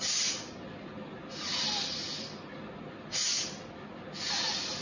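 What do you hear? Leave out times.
A woman doing rapid yogic breathing (jalad shvasan), with forceful exhalations through the nose as hissing puffs.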